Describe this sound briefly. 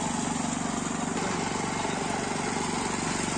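Motor-driven sugarcane crushing machine running steadily, its belt, gears and rollers turning as cane stalks are fed through and pressed for juice.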